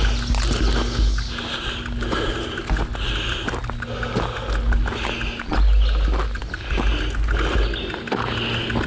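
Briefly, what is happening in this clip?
Mountain bike riding over a bumpy dirt trail.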